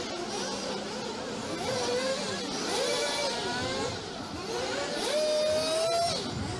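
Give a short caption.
Several 1:8 scale off-road RC buggies racing, their high-pitched motors buzzing and repeatedly rising and falling in pitch as they accelerate and brake around the track.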